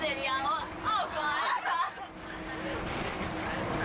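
Excited, wordless voices of teenage girls over the steady hum of a moving school bus. After about two seconds the voices stop and a steady rushing noise fills the rest.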